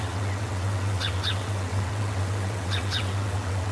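A bird calling outdoors: three short two-note calls, about a second and a half apart, over a steady low electrical hum.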